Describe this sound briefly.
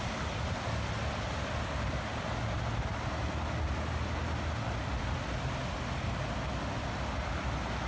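Floodwater rushing steadily across a road, with cars driving through the standing water and throwing up spray.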